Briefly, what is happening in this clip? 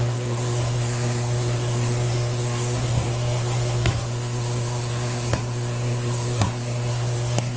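Steady mechanical hum with a strong low drone, broken by a few scattered sharp knocks.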